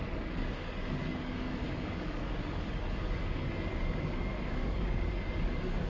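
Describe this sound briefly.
Jeep Wrangler JL driving slowly over a rough dirt trail: the engine runs steadily under light throttle, with the rumble of tyres over the uneven ground.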